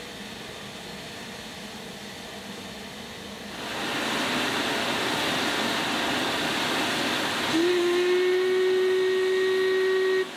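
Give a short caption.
Narrow-gauge steam tank locomotive getting under way with its train.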